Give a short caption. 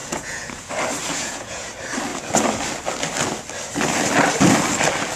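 Two MMA fighters grappling on foam training mats: bodies and gloves scuffing and shifting, with irregular thuds.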